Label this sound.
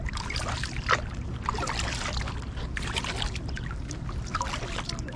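kayak paddle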